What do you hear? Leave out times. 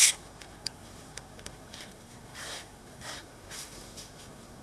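Brown English bridle leather being handled and rubbed: a run of short scraping, rubbing strokes.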